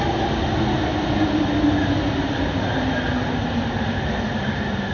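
Rubber-tyred MP05 metro train running into a station, with steady running noise and a motor whine that falls slowly in pitch as the train brakes.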